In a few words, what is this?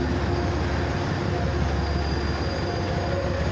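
diesel locomotive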